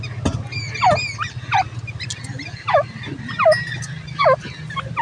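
Grey francolins giving a faint series of falling whistled calls, about one every 0.7 s, each sliding down steeply in pitch, over a low steady hum.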